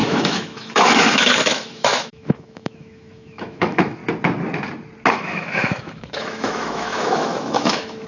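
Skateboard on a wooden porch deck: short stretches of wheels rolling over the boards, broken by sharp clacks of the board popping and slapping down several times.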